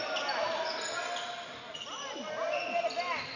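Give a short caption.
Basketball game in an echoing gymnasium: the ball bouncing on the hardwood court, with players and spectators calling out throughout and a few short squeaks.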